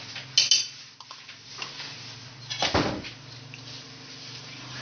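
A metal spoon scraping fresh cream out of a plastic tub into a steel pot of cooked fusilli, a sharp knock about three seconds in, then the spoon stirring the pasta. A steady low hum runs underneath.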